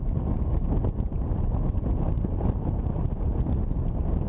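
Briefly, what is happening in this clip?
Steady low rumble of wind rushing over the microphone of a camera mounted on a motorcycle cruising at road speed, with engine and road noise blended into it.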